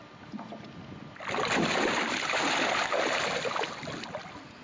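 A big fish thrashing at the surface right beside a boat, splashing water for about three seconds starting a second in, then fading.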